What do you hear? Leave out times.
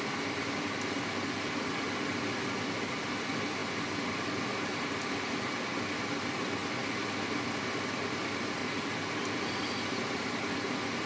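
A steady mechanical hum, with no change in level and no distinct knocks or clicks.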